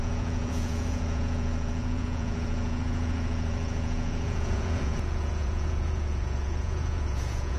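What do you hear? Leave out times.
Truck engine running with a steady low hum while the truck drives slowly over a rough road, heard from inside the cab.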